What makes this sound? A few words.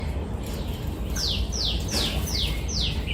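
bird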